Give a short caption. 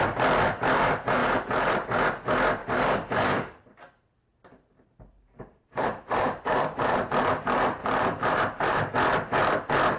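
Cordless impact driver hammering nuts down onto the stainless bow-eye studs from inside the hull, in two long runs of rapid, even strikes with a short pause between, after a few quiet knocks. It is run in a slow start-and-stop way because stainless threads tend to gall.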